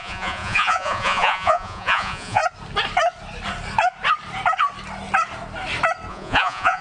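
Leashed hunting dogs yelping and barking excitedly in a rapid, continuous run, about two or three short sharp yelps a second, as they strain toward a wild boar piglet.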